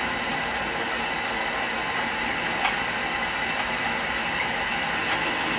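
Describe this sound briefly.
Steady hiss of water running through the supply pipe and Badger water meter as the toilet tank refills, with a few faint clicks.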